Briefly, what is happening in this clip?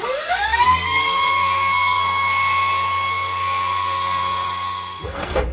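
A few clicks.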